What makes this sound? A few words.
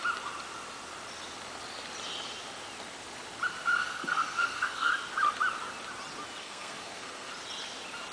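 junglefowl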